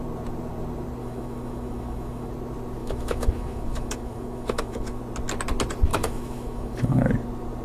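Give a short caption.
Computer keyboard keys being typed in two quick spells of clicks.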